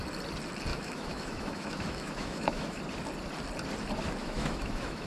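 River water running steadily over a shallow, stony bed, with a single short click a little before the halfway point.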